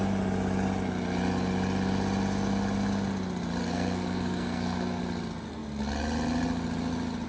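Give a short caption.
Heavy diesel earthmoving-machine engine running.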